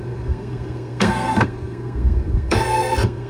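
Brother Essence embroidery machine's embroidery-arm motors whining in three short moves as the hoop is driven around the design's outline in a placement trace, over a low steady hum.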